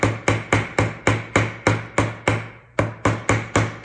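Chasing hammer tapping the end of a wire rivet to spread it into a head, in quick, even light taps about four a second, each with a short metallic ring. The tapping pauses briefly near three seconds in, then resumes.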